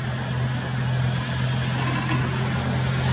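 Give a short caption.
A steady low engine hum that grows louder.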